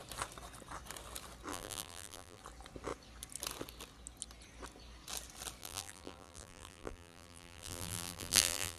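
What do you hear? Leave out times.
Close-miked eating: biting and chewing a filled bread roll, with frequent small crunches and wet mouth clicks.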